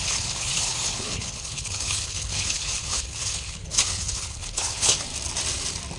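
Thin plastic gloves crinkling as hands pull sticky jackfruit bulbs apart, with two sharper snaps about four and five seconds in.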